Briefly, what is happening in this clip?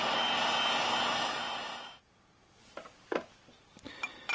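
Heat gun blowing hot air to shrink heat-shrink tubing over soldered pickup coil wire joints, running steadily.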